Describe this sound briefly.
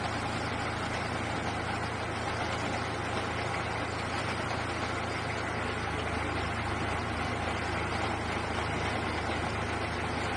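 Engine of an XYX-3 core drilling rig running steadily, driving the rig's spindle and drill rod.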